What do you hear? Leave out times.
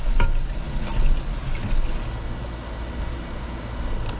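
Several knocks from a boat's hydraulic steering helm as the wheel is turned back and forth to bleed air out of the system, over a steady low rumble.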